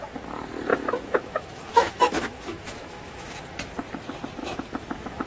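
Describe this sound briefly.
Hens clucking softly in short pitched notes.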